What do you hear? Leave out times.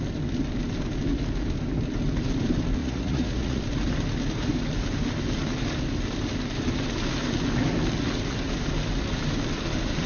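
Steady noise of a car driving on a wet road in the rain, heard from inside the cabin: engine and tyre noise.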